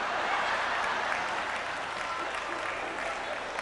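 Audience applauding, loudest in the first second and slowly dying down.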